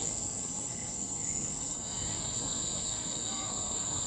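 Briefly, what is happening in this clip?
Steady high-pitched drone of an insect chorus.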